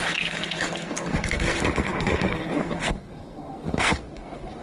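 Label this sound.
fishing reel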